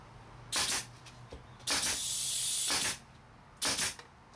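Staple gun firing TPO roofing membrane onto a wooden vent curb: two short, sharp bursts, with a hiss of about a second between them.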